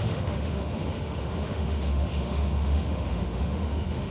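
Ford F-450 Super Duty pickup pulling slowly away, a steady low rumble from its engine and tyres.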